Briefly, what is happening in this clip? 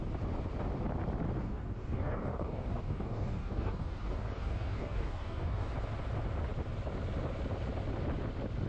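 Wind buffeting the microphone over a steady low rumble, unbroken throughout.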